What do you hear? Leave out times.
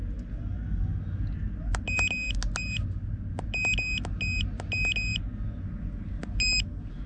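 Autel AutoLink OBD-II code reader beeping as its keypad buttons are pressed: a series of short, high beeps with small clicks, in irregular clusters, as it steps through its menus to read the stored trouble codes.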